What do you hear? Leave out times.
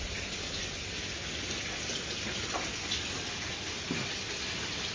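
Running water splashing steadily, with a few faint clicks.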